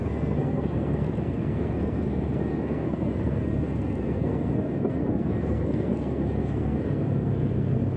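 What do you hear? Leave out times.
Wind rushing over the microphone and a motorcycle engine running steadily on a moving ride, with tyre and road noise.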